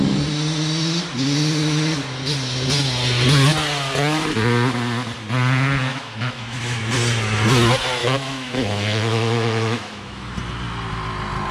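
250cc motocross dirt bike engine accelerating hard, its pitch climbing and dropping in steps as the rider works the throttle and shifts gears. About nine and a half seconds in it drops to a quieter, steadier running.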